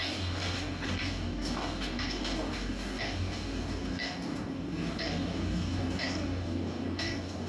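Steady clock-like ticking, about two ticks a second, over a low background hum that drops away near the end.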